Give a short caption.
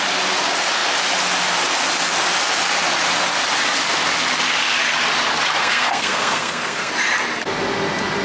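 Street traffic on a wet road: a steady hiss of tyres on wet asphalt with a city bus's engine humming.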